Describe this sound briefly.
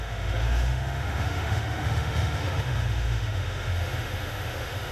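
Single-engine light aircraft's piston engine and propeller heard from inside the cockpit, running steadily on final approach.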